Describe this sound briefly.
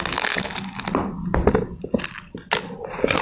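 Close-miked chewing of a turkey shawarma: wet mouth sounds and crunching of the grilled lavash wrap.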